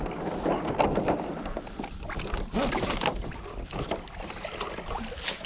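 Wind buffeting the microphone and water splashing along the hull of a Hobie Adventure Island sailing kayak as it comes about on a tack, with scattered short knocks and slaps.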